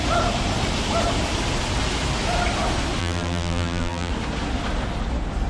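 Wind rushing over the microphone: a steady noisy hiss with a fluctuating low rumble.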